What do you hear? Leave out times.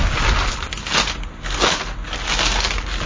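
Potting soil and granular fertilizer poured from plastic bags into terracotta pots.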